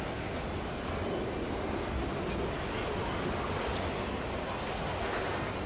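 Freight train of enclosed autorack cars rolling past: a steady rumble of steel wheels on the rails, with one brief sharp click a little under two and a half seconds in.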